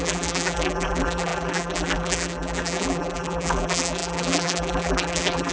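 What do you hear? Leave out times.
Steady heavy rain falling on vegetation, a dense even hiss peppered with the crisp ticks of individual drops landing close by.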